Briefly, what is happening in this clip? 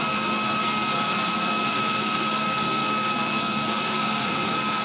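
Vehicle engine idling steadily, with a constant high-pitched whine over the hum.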